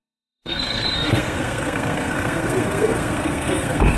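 A brief dropout to silence, then a car engine idling steadily under murmuring voices, with a single knock a little over a second in.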